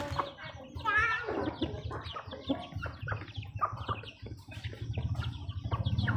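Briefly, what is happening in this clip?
Backyard chickens clucking while they feed, with scattered short taps of pecking at the ground.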